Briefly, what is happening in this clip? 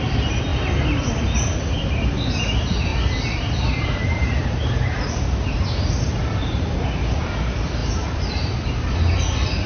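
Birds chirping with many short, scattered calls over a steady low rumble of outdoor background noise.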